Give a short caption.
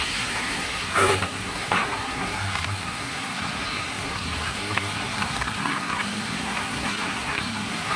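Wind rushing over the microphone of a Yamaha motorcycle riding at speed on a wet road, with its engine running and tyre noise underneath.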